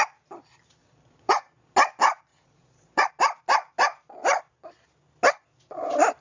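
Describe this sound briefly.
Chihuahua barking.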